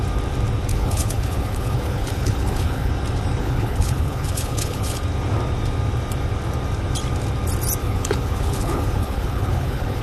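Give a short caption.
Scattered small clicks and rustles of live prawns' shells and bamboo skewers being handled and pushed through, over a steady low machine hum.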